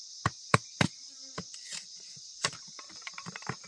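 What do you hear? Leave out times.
Insects droning steadily in a high, even chorus.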